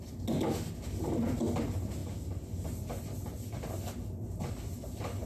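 A sharp knock, then a louder bump and rattle about a second later, with a few quieter knocks after, over a steady low hum.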